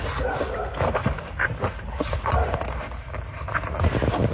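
Hands rustling and knocking against a leather car seat and its plastic side trim while feeling for the seat-release latch. There are scattered light clicks and one sharper knock about two and a half seconds in.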